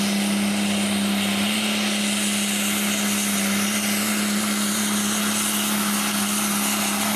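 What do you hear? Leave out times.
Super stock pulling tractor engines at full throttle dragging the weight sled. A red International Harvester's engine holds a steady high pitch.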